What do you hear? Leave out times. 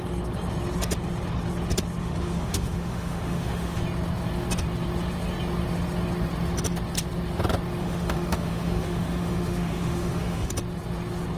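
Stud-welder dent puller working a dent in a steel car door.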